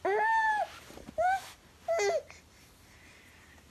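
A seven-month-old baby babbling: three short high-pitched vocal sounds, the first the longest, all within the first two and a half seconds.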